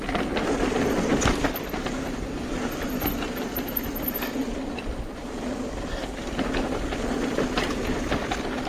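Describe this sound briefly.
Mountain bike descending a rough, bumpy trail: steady rolling tyre and wind noise, with the bike rattling and clattering over the bumps.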